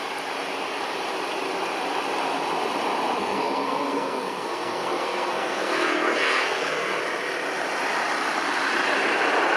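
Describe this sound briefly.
Steady rain falling on tree leaves, swelling louder and easing again a couple of times.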